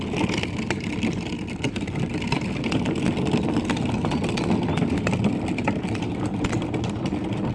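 Hard plastic wheels of a ride-on toy rolling over rough concrete as it is pulled along: a steady rumble with many small clicks and rattles.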